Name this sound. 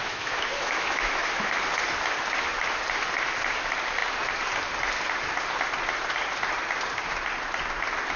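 audience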